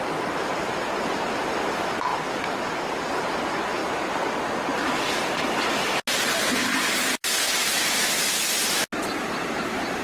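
Fish pieces sizzling and simmering in sauce in a large wok over a wood fire: a steady hiss, with a single sharp clink about two seconds in. The hiss is louder for a second or two past the middle, then drops back.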